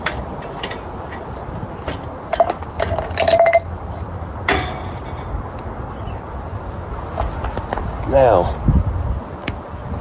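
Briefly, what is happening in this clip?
Metal clicks and rattles as steel C-clamps are unscrewed from an iron railing and set down on concrete.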